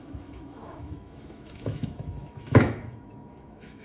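A few soft knocks, then one louder thud about two and a half seconds in, over a faint steady high tone.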